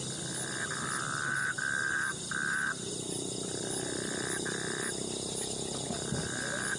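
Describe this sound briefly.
Night chorus of insects and frogs.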